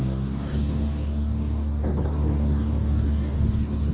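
Outboard motor of a narrow wooden river boat running steadily under way, a constant low engine drone with a rush of wind and water noise over it.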